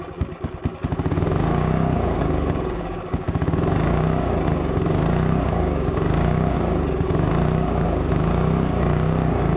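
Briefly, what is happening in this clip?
Briggs & Stratton 4 HP single-cylinder engine on a gas air compressor running while fed with spray from an aerosol can into its intake.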